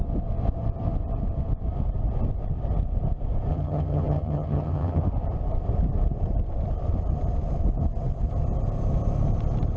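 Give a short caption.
Motorcycle engine running steadily at road speed, its note rising and falling slightly with the throttle, over a continuous low wind rumble on the microphone.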